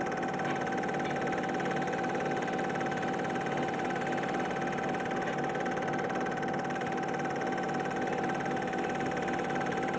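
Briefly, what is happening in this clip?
Super 8 film projector running, a steady motor hum and whir.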